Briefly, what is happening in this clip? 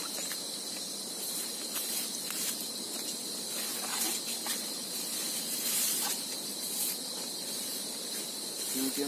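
Insects shrilling steadily with a constant high whine, over scattered clicks and rustles of gear being handled.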